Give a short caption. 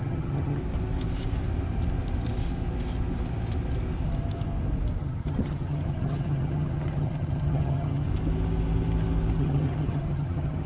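Car engine running at low speed with a steady hum that shifts in pitch.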